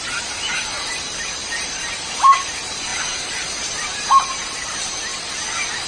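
Two short, sharp bird calls, about two and four seconds in, the first louder, over faint scattered bird chirps in the background.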